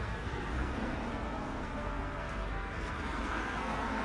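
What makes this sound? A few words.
road traffic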